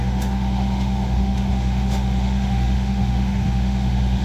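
A steady low engine hum, as of an engine idling, with a couple of faint light clicks.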